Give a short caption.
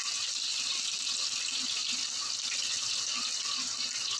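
Hot oil sizzling steadily as potato strips deep-fry, with scattered clinks and knocks of a skimmer and pans.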